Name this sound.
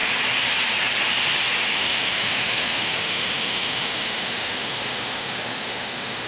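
frying pan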